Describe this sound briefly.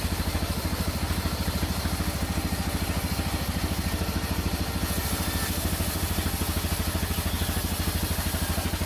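Diesel engine driving a band sawmill runs steadily with a fast, even chug and a strong low rumble, while the saw cuts a log being pushed through it.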